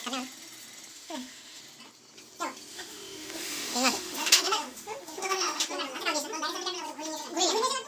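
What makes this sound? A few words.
speech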